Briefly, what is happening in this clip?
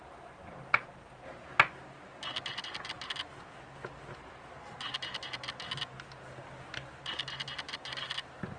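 A cloth rubbing back and forth over a leather strap in repeated short spells, a faint scratching, with a few sharp clicks in between.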